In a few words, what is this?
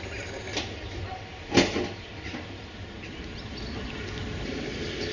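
outdoor ambience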